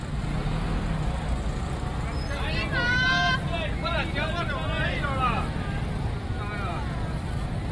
Sec., Jiangning Rd., Banqiao Dist., New Taipei City - Walking through the traditional market
Walking through the traditional market, Cries of street vendors, A large of motorcycles and people are moving in the same street